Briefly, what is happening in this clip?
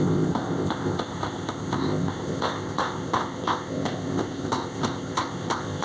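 Motorcycle engines running as a group rides along, heard from a moving bike as a steady rumble.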